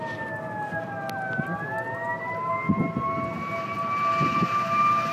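Fire engine siren wailing: its pitch falls for about two seconds, then climbs back up and holds steady, growing louder as the engine approaches.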